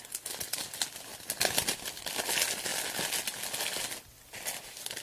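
Crinkling and rustling of a clear plastic bag and tissue paper being handled and unwrapped, in a quick run of crackles with a brief lull about four seconds in.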